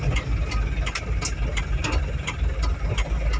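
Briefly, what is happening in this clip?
Diesel truck engine running steadily under way, heard from inside the cab as a low rumble.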